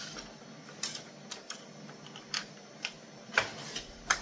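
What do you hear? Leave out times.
Plastic housing parts and cable connectors being handled during reassembly of an ECG machine: scattered clicks, taps and light clatter.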